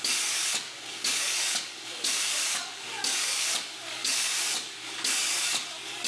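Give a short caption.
Meheen bottle filler in its auto-clean cycle, pumping PBW cleaning solution through its valves and spraying it out.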